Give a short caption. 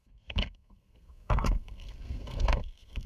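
Sea water slapping and splashing against a small plastic kayak's hull, with irregular sharp knocks and a steady low rumble of wind and waves on the microphone.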